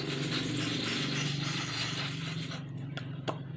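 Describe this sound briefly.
A motor vehicle engine running with a steady low hum.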